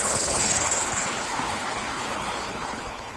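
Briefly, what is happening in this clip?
O gauge live steam GNR Atlantic locomotive and its train running past.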